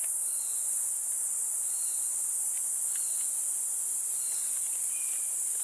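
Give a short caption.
Steady, high-pitched chorus of rainforest insects, unbroken throughout, with scattered short high chirps and a few sharp knocks.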